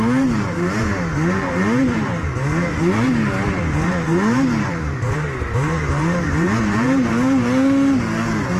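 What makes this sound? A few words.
snowmobile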